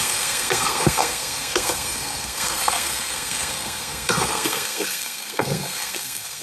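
Chunks of buffalo meat sizzling as they fry in a large wok over a wood fire. A metal ladle stirring them gives sharp clinks against the pan about once a second.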